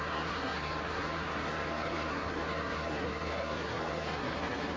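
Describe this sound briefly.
Renfe AVE high-speed train pulling slowly out of the station, its carriages rolling past with a steady rumble and hum.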